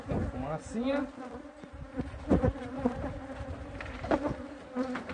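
Honeybees buzzing in a steady hum around the hives, with single bees passing close to the microphone in brief rising and falling whines. A few knocks are heard as the wooden hive boxes are handled.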